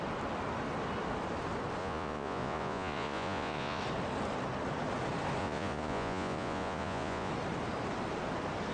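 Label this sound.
water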